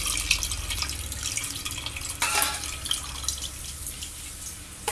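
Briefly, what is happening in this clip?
Tamarind water poured from a steel bowl through the fingers into a pot of fish curry, splashing and dripping steadily, with a low hum underneath.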